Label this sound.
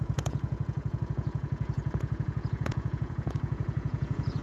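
engine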